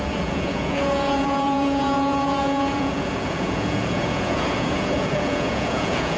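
A Vande Bharat Express electric trainset moving slowly alongside the platform, with a steady low rumble. About half a second in, a steady pitched tone sounds for about two seconds.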